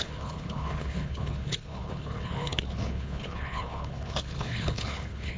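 Repeated short honking bird calls, with several sharp knocks standing out about one and a half seconds in and again near the end.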